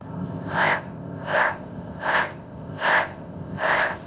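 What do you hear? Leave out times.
Pet slicker brush stroking through a Jindo-mix dog's coat.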